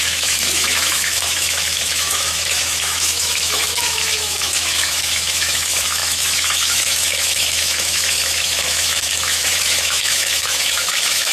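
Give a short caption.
Rohu fish pieces frying in hot oil in a wok, a dense steady sizzle and crackle, with the spatula moving the pieces.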